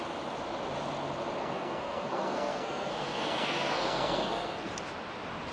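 A lorry driving past close by over steady street traffic noise. Its rush swells to a peak about four seconds in, with a low rumble, then fades.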